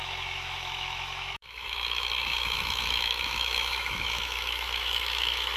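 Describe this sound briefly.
Farm tractor's diesel engine running steadily under load as it pulls a rigid-tine cultivator through the soil.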